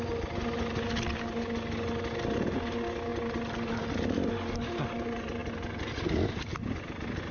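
Two-stroke KTM 300 dirt bike engine running under the rider, held steady at first and then revving up and down as the bike climbs the rough trail, with a second dirt bike close ahead. A couple of sharp knocks late on.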